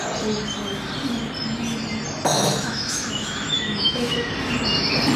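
Dishes and cups set down on a wooden table: a sharp knock at the start and another about two seconds in. Short, scattered high chirps sound faintly between them.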